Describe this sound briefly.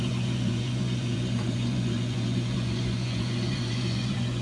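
Steady low hum from a reef aquarium's running pumps and equipment.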